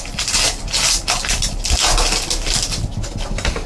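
Foil trading-card pack wrapper crinkling and rustling in the hands as the pack is opened and the cards are slid out, with a louder crackle about two seconds in.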